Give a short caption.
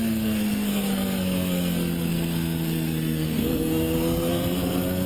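Kawasaki ZX-10R inline-four engine heard onboard at track pace.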